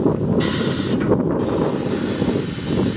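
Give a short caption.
Wind buffeting the microphone, a gusty rumble.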